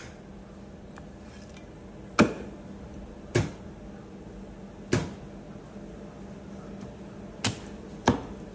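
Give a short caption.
Meat cleaver chopping through trotters on a thick wooden butcher's block.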